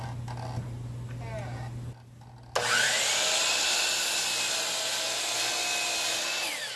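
A steady low hum, then a miter saw starts about two seconds in with a rising whine and cuts through a solid walnut board for about four seconds. Near the end the motor winds down with a falling whine.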